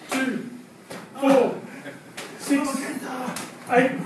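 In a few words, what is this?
punches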